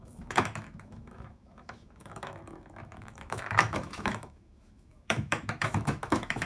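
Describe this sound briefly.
Cat claws skittering and scratching on the hard surface of a bathtub, with light taps from a small ball, in irregular bursts of clicks and scrabbling.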